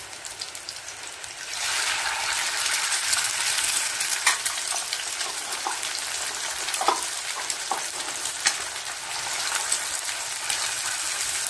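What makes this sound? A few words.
frying food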